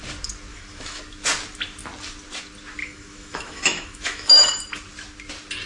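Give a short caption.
Honing oil dripping off a freshly honed cylinder barrel into the honing machine's tray, with scattered light metal clicks and taps as the barrel is handled in its fixture.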